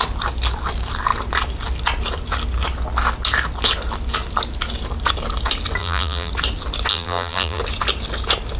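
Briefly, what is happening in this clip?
Close-miked eating of ramen noodles in budae-jjigae stew: wet chewing and mouth sounds with many small clicks.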